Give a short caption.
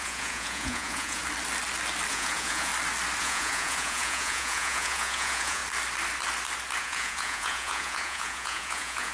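Audience applauding steadily.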